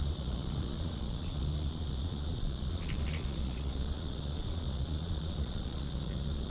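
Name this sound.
insects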